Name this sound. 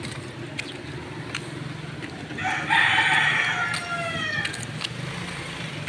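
rooster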